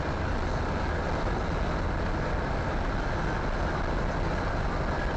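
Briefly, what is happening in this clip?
Road noise inside a moving car: a steady low rumble of engine and tyres at cruising speed.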